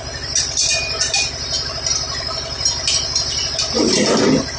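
Small clicks and knocks of chandelier parts being handled, then a short louder scrape about three and a half seconds in as a round metal plate is pressed onto the chandelier's base, over a steady low hum.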